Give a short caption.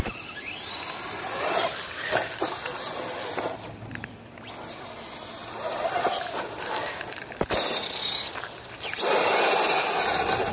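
Brushless electric motor of a radio-controlled monster crawler truck whining up in pitch and dying away again in repeated bursts as the throttle is punched, with tyre noise on wet pavement and grass.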